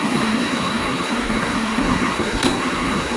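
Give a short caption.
Steady low hum and hiss of room noise, broken by a few sharp clicks.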